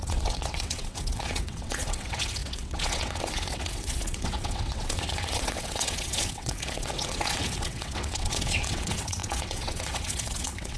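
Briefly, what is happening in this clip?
Thick slime mixed with clay being kneaded, folded and stretched by hand: a continuous run of small sticky crackles and squelches.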